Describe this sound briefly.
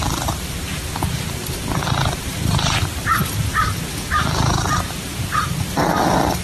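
Ragdoll cat purring in its sleep.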